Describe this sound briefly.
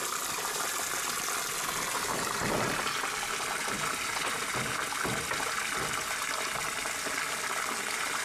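Water spraying from a garden-hose spray nozzle into a black rubber tub.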